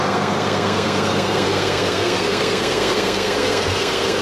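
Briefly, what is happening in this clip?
Case IH 7140 tractor's six-cylinder Cummins diesel engine running steadily at a constant low pitch.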